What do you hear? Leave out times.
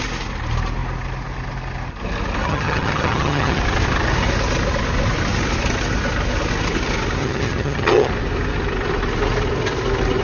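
Diesel engine idling steadily with an even low hum.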